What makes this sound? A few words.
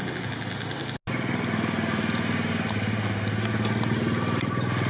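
jeep engine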